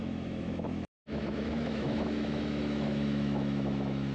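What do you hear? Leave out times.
Motorcycle engine running at road speed with wind noise.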